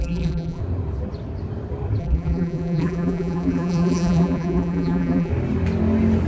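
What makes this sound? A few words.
vehicle engine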